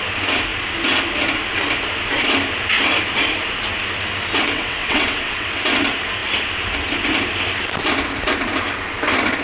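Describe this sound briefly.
Steel spoon scraping and tapping against a metal kadhai as grated jaggery with ghee and dry fruits is stirred continuously while it melts.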